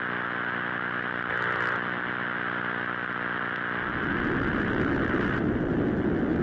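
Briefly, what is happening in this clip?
Space-sound drone of the kind used to represent a moon.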